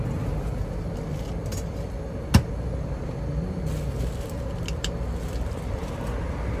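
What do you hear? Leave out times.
Steady low rumble of road traffic.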